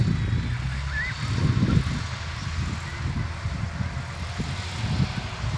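Schlüter tractor's diesel engine working steadily under load, pulling a harrow across a field.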